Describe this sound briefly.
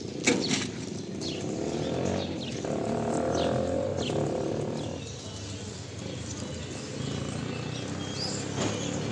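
Small birds chirping repeatedly over street background noise.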